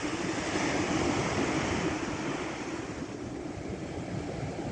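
Heavy ocean surf: waves breaking and white water washing in over the shallows. It is a little louder in the first couple of seconds and eases off slightly after about three.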